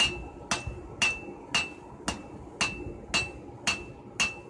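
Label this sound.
anvil hammering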